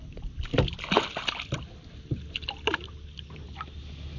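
A hooked rainbow trout splashing at the surface beside a kayak as it is reeled in and lifted out of the water. The sharp splashes come in two clusters, about half a second in and again around two and a half seconds in.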